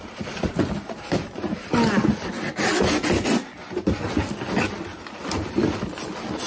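A taped cardboard shipping box being torn open by hand, its flaps pulled back, with scraping and rustling of cardboard and the loudest tearing about two and a half seconds in; then hands rummaging among the boxed sets inside.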